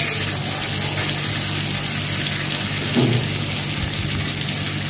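Marinated beef steaks sizzling steadily on a hot, oiled cast-iron grill pan, with a low steady hum underneath.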